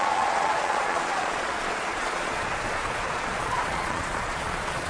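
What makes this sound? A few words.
audience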